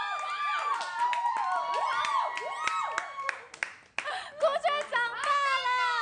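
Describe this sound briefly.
A small group cheering a drinker on with long, drawn-out shouts and clapping.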